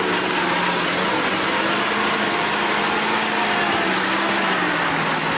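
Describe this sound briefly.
Heavy truck engine labouring at low speed, its note wavering and slowly sinking, over the rush of a fast river.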